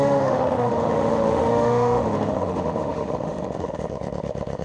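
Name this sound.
kart engine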